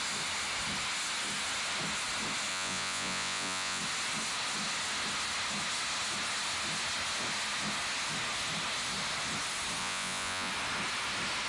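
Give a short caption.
LSWR T3 4-4-0 steam locomotive hissing loudly and steadily as steam blows from its open cylinder drain cocks while it draws slowly ahead.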